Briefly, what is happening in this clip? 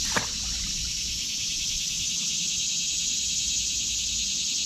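Steady high-pitched chorus of summer insects.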